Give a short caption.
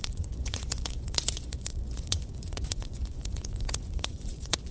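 Wood fire burning in a fireplace: a steady low rumble from the flames, with frequent small irregular crackles and pops from the burning logs.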